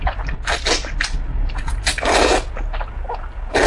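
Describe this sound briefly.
Loud, close slurping of spicy fire-chicken instant noodles sucked into the mouth: about five long slurps with smaller wet mouth sounds between them.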